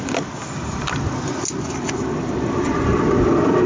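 A few short sharp clicks from handling masking tape and scissors, over a low rumble that grows steadily louder through the second half.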